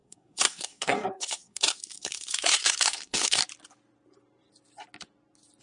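A foil Panini Select hockey card pack being crinkled and torn open: a run of loud crackling bursts over about three seconds, followed by a few faint clicks of the cards being handled.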